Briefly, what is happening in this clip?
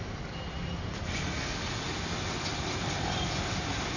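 3 HP single-phase electric pressure washer (GMP 2100, 160 bar) running, its motor and pump humming under the hiss of the water spray.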